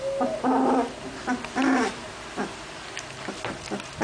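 Litter of Hungarian vizsla puppies play-fighting, making short growls and yips, with two louder growling calls about half a second and two seconds in.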